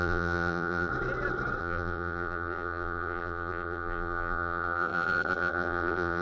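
Motorcycle engine running steadily at low revs, around 2,500–3,000 rpm, heard from the rider's seat while cruising. Its pitch sags a little and then starts to climb again near the end.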